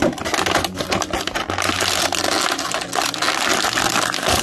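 Thin clear plastic packaging crinkling and rustling in irregular crackles as an action figure is handled and pulled out of it.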